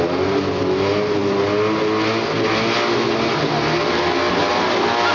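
Several Fiat 126p race cars' small two-cylinder engines running together at once, their pitches wavering up and down as they are blipped and held ready for a race start.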